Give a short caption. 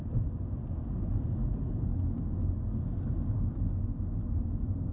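Road noise inside a moving car: a steady low rumble of tyres and engine.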